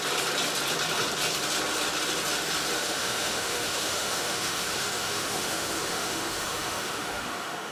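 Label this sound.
food processor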